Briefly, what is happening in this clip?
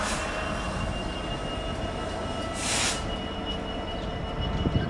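Class 66 diesel locomotive (EMD two-stroke V12) rumbling along slowly. A thin high whine rises slowly in pitch.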